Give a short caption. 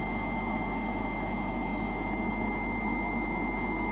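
Aquarium air pump and filter running.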